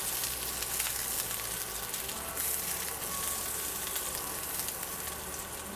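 Marinated pork cutlets sizzling in hot oil in a skillet during a second sear for browning: a steady crackling sizzle, with a few light clicks of metal tongs as the cutlets are lifted out.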